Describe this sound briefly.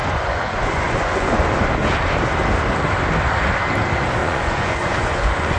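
Twin-engine business jet rolling along the runway, its engines giving a steady jet roar with a faint whine. Wind rumbles on the microphone underneath.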